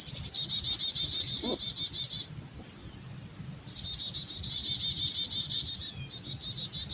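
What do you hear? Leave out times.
Songbirds singing.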